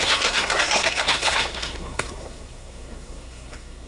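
A fast clicking rattle, about ten clicks a second, for the first two seconds, then one more click and the sound dies away.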